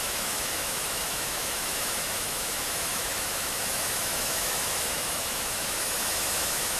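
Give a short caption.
Hair dryer blowing steadily, blended with pink noise into a constant, even hiss that does not change.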